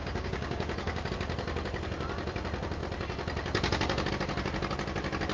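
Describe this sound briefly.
Farm tractor engine working hard under load, pulling the weight sled, its rapid firing pulses running steadily and growing gradually louder.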